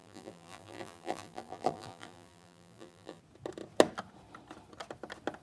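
Hand screwdriver driving the fixing screws of a flush-mounted power supply unit into a cavity wall box: faint scattered clicks and scrapes, the sharpest about four seconds in.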